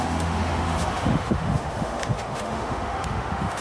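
A motor vehicle running nearby: a low engine hum, strongest in about the first second, over a steady noise of traffic. A few light clicks come through later.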